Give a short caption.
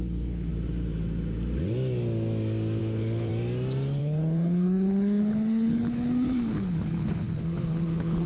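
2005 Yamaha R6's inline-four engine under way.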